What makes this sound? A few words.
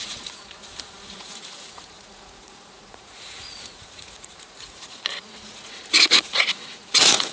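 ferro rod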